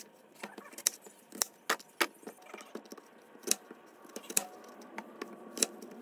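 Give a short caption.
Chef's knife chopping peeled raw potatoes on a plastic cutting board.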